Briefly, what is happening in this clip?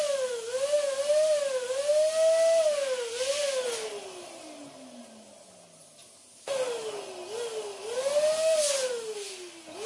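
Small electric balloon pump motor running as balloons are inflated, its whine rising and falling in pitch again and again.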